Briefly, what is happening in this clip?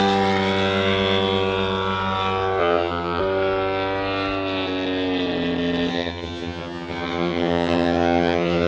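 DA150 150cc twin-cylinder two-stroke gas engine of a giant-scale RC biplane in flight, running at high throttle.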